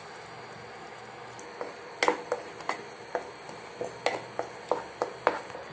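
Wooden spatula stirring thick spinach puree in a pan, clacking against the pan in sharp, irregular knocks about twice a second from about two seconds in.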